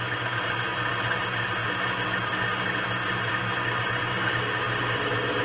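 Benchtop mini lathe running steadily at high speed, a hum with a continuous mechanical whir, while an indexable carbide turning tool is hand-fed along the spinning workpiece.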